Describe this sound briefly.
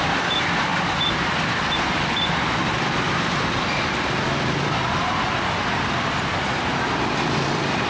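Steady outdoor background rumble with a low hum and no distinct events.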